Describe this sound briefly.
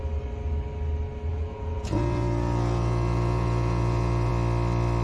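A steady low hum with a few small clicks of fittings being handled.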